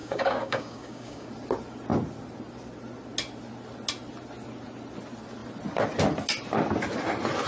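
Plastic parts of a compost tumbler being handled during assembly: scattered single knocks and clicks, then a quick run of several knocks about five and a half seconds in.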